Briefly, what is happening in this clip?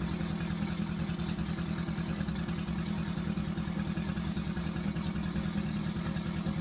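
A 1977 Honda Gold Wing GL1000's flat-four engine idles steadily through a homemade exhaust.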